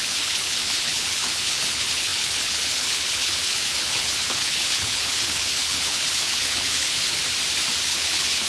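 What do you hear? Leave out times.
Steady rain falling: an even, unbroken hiss with no separate drops or thunder standing out.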